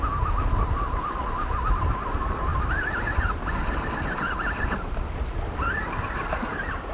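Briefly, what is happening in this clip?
RC rock crawler's electric motor and gear train whining in short throttle bursts.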